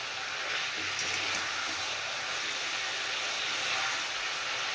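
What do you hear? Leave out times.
Fried parshe fish sizzling steadily in hot oil and green chilli paste in a metal wok.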